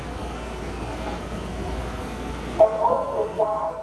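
Steady rumbling noise of the subway, with a voice speaking briefly near the end.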